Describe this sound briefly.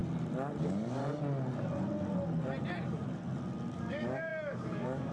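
Several demolition derby cars' engines running together at idle, with repeated revs that rise and fall throughout.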